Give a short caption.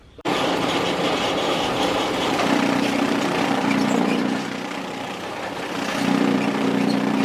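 Chaff cutter chopping dry corn stalks.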